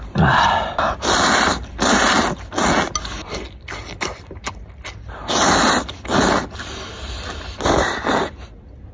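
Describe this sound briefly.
A person slurping ramen noodles in a series of short, hissing bursts, with quieter chewing between them.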